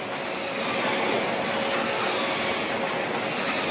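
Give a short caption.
Factory-floor noise of a tuna-processing line.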